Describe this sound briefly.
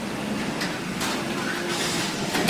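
Metal workshop noise at a multi-station hydraulic punching press for steel door panels: irregular metallic knocks and clanks, over a dozen, spread over a steady hiss.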